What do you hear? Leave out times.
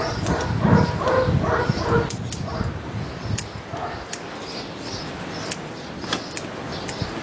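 Bonsai scissors snipping back the shoots of an elm bonsai, with many short sharp clicks at an uneven pace.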